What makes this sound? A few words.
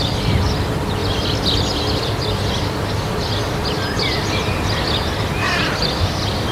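white stork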